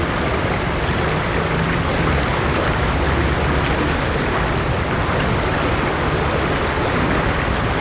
Drachenburg, Bad Berka, Deutschland - River tones, forms, and gestures 4- 200421.PM22-23
A binaural project.
Headphones recommended for best listening experience.
A personally "defined" 400 Meter space of the Ilm river revealing its diverse tones, forms and gestures. The night peripheral ambience is relatively calm so there is less masking of the space.
Recording technology: Soundman OKM, Zoom F4.